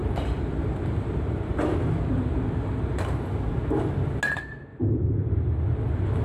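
Metal baseball bat hitting a pitched ball, a sharp ringing ping about four seconds in. Several lighter knocks and a steady low rumble run around it.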